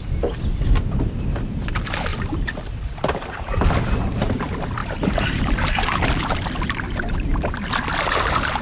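Wind buffeting the microphone over a low rumble, with a hooked bass splashing and thrashing at the water's surface in the second half. A few sharp clicks near the start.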